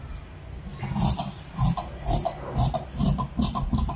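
Fabric scissors cutting through lining cloth along a chalk line: a run of short snips, about three a second, starting about a second in.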